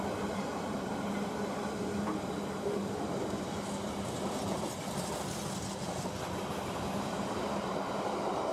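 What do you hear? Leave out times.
A container freight train's flat wagons rolling past: a steady noise of steel wheels on the rails.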